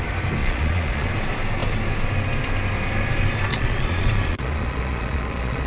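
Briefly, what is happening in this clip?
A John Deere tractor's engine running, heard from inside the cab.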